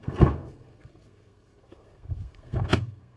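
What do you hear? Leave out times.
Irregular knocks, clunks and thuds of household items being handled and set down in a kitchen, with a few louder bangs among quieter handling noise.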